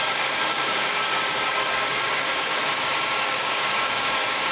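Volkswagen Santana Quantum's four-cylinder AP engine idling steadily, heard up close at the Solex 3E carburettor. The brake-servo vacuum hose is plugged off so the idle speed can be set.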